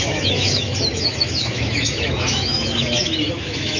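Many caged domestic canaries chirping and singing at once, quick high notes with a fast run of falling notes about half a second to one and a half seconds in, over a steady low hum.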